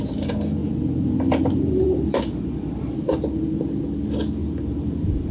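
Hard plastic clicks and light knocks as the imaging drum unit's housing and OPC drum are handled and fitted together: a sharp click about two and a half seconds in, another about a second later, and one near the end, with fainter ticks between.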